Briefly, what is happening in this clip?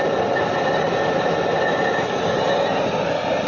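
Heavy-duty waste-oil stove burner with a 56-hole burner head, burning with a steady rushing flame noise and a faint steady whine.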